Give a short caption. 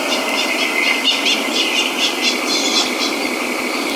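Lined seedeater singing.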